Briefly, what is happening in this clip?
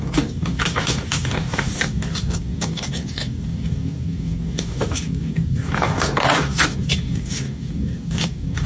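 Photocards being handled and slid into the clear plastic pockets of a binder sleeve page: light crinkling, rustling and small clicks of card and plastic.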